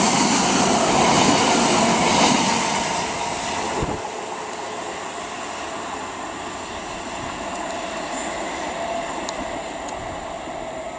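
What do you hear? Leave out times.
Greater Anglia Class 379 electric multiple units running through on the rails.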